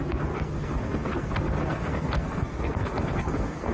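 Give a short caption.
A boat's engine running steadily under way, a low steady hum under loud rushing wind and water noise with frequent crackling buffets on the microphone.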